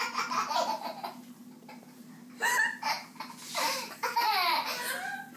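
An eight-month-old baby laughing in quick pulses that trail off over the first second, then two more short bursts of laughter about three and four seconds in.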